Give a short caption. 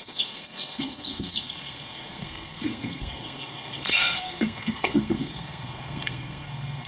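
A bird calls a quick series of falling chirps.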